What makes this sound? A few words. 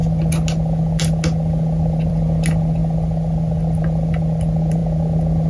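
phone repair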